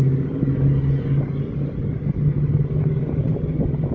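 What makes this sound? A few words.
car engine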